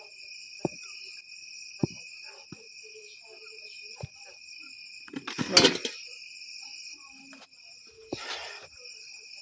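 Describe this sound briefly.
Crickets chirping steadily in several high-pitched layers.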